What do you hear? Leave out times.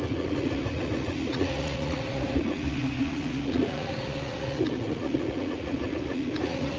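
Original Prusa Mini 3D printer mid-print: its stepper motors whine as the print head traces the part.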